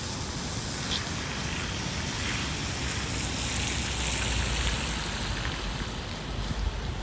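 Steady outdoor hiss with a low rumble of wind on the microphone. In the second half a car approaching on a wet road swells in, the hiss of its tyres on the wet pavement growing louder.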